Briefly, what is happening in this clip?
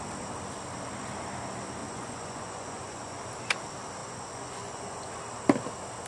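Steady high-pitched chirring of insects, with a few sharp clicks and taps from handling a hot glue gun and small fittings.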